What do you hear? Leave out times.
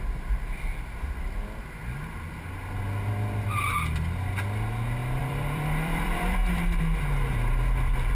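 Mazda MX-5 Miata's four-cylinder engine pulling hard through an autocross run, its pitch climbing and dropping with each gear and throttle change.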